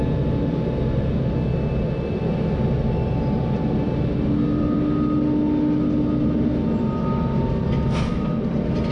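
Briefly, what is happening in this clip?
Heavy truck engine running with a steady low rumble as the loaded rig moves.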